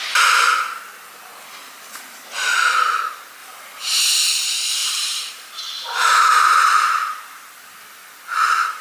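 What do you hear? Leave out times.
A woman breathing hard as she stretches.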